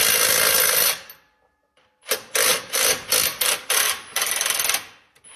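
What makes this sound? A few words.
impact wrench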